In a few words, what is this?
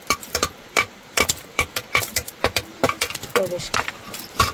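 striking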